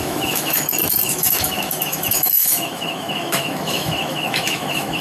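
Playing cards being dealt onto a cloth-covered bed: soft slaps, flicks and clicks of the cards. Behind them a high chirping repeats about five times a second and stops about four and a half seconds in.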